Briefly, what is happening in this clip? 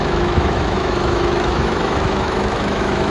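Mercedes Actros 1842 tractor unit's 420 hp Euro 6 diesel engine idling steadily.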